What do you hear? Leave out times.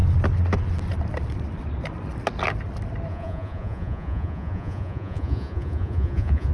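Plastic parts of a hand-held brake bleeder vacuum pump kit being handled, giving a few sharp clicks, over a steady low rumble.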